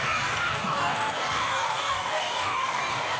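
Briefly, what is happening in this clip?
Volleyball rally in a gym: the ball is struck again and again by the players' hands and forearms, over a steady mix of players and spectators calling out and cheering.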